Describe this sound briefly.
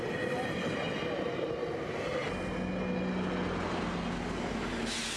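Diesel train horns from several trains in turn. First a CN freight locomotive sounds its horn as it passes, with the rumble and wheel noise of the train.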